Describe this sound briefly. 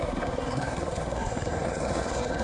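Suzuki outboard motor running steadily.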